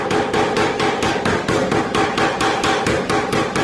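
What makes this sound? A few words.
power hammer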